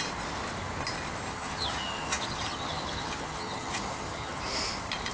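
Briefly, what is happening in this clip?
Allen key ticking and clinking against the stem's faceplate bolts while the handlebar clamp is tightened: many short, irregular light metallic clicks. Birds chirp a few times in the background.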